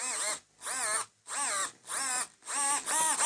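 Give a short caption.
Small RC servos whirring in many short, stop-start bursts as the transmitter stick is moved, the whine rising and falling in pitch as the servo arms swing back and forth.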